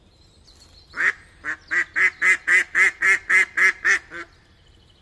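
A live decoy hen duck calling: a run of about a dozen loud quacks at about four a second, starting about a second in. This is the hen's calling series used to draw wild drakes in to the decoy.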